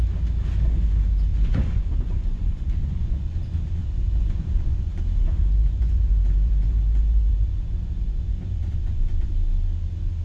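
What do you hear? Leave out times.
Double-decker bus heard from its upper deck while driving: a loud, steady low rumble of engine and road noise.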